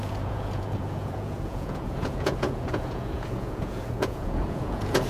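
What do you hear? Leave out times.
Heavy goods lorry's diesel engine running at low speed, heard from inside the cab, with frequent short clicks and knocks from the cab scattered through it.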